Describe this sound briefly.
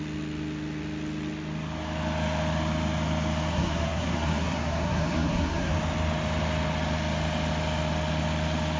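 McConnel Robocut remote-controlled tracked flail mower running steadily under load, its engine and spinning flail head making a continuous drone. It fades a little as the machine moves off.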